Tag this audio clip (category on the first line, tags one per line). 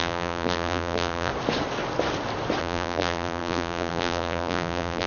Soundscapes > Urban
footsteps
sidewalk
walking